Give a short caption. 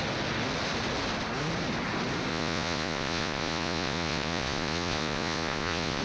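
KTM 250 EXC TPI single-cylinder two-stroke engine revving up and down under hard riding, mixed with heavy wind rush on a helmet-mounted microphone.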